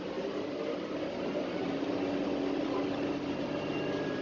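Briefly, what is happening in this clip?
Transit bus heard from inside the passenger cabin: the engine and road noise of the bus running.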